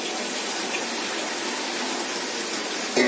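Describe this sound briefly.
Fried potatoes, pumpkin and pointed gourd sizzling steadily in mustard oil and spice paste in a kadai as they are sautéed, with a few knocks of the spatula against the pan.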